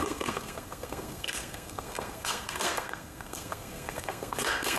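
Hands handling a board game's plastic miniature and its packaging: irregular clicks, taps and short rustles, the sharpest near the end.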